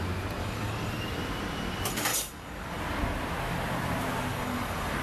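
Steady street traffic noise, with a brief sharp clatter a little over two seconds in.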